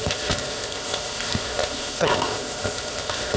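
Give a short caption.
Scattered soft knocks and taps of hands braiding dough strands on a wooden board.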